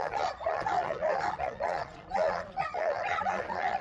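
A pack of leashed Belgian Malinois-type working dogs barking over one another, about three barks a second, as they lunge and strain against their handlers' leads.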